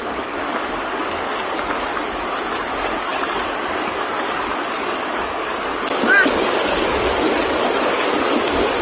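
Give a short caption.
Shallow river running over stones.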